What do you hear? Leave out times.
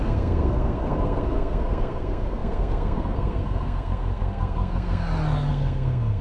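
Kawasaki ZX-10R's inline-four engine pulling away.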